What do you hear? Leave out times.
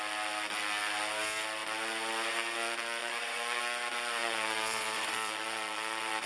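Dual-resonant solid-state Tesla coil (DRSSTC) firing long sparks with a loud, crackling buzz.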